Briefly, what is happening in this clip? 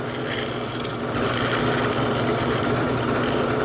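Wood lathe running steadily, spinning a homemade Formica sanding disc.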